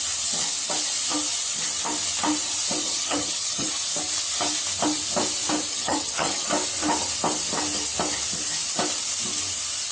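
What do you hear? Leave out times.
Green chillies, garlic and salt sautéing in a little hot oil in a stainless steel pot.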